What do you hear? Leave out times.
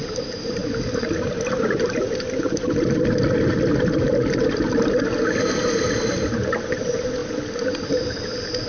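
Scuba breathing through a demand regulator, heard underwater through the camera housing.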